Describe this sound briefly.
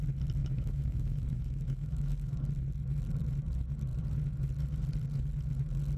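Wind and tyre noise on a bike-mounted camera during a fast road-bike descent on wet pavement: a loud, steady low rumble.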